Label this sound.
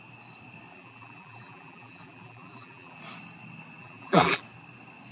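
cricket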